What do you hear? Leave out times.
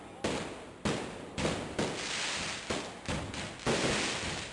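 Fireworks display: a dense, continuous run of aerial shell bangs, with stretches of hissing and crackling between them.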